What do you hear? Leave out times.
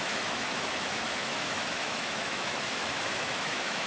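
Mountain stream water rushing and splashing over rocks in a small cascade, a steady even rush.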